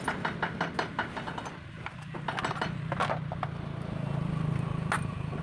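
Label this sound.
motorcycle engine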